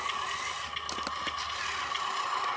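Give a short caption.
Radio-controlled dump truck driving over rough dirt: its electric motor and gearbox give a steady whine, with rattling and clatter from the chassis and load.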